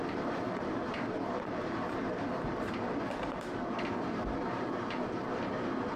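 A machine running steadily with scattered clicks and knocks, the loudest of them about three seconds in.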